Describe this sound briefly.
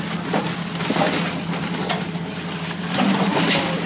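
A John Deere excavator's diesel engine running steadily while its bucket crushes and tears apart a wooden building, with several sharp cracks and crashes of splintering wood and debris.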